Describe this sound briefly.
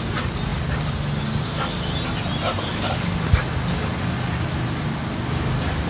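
Two dogs running and playing chase on a grass lawn: faint dog noises with scattered light clicks and soft thuds, over a steady low hum.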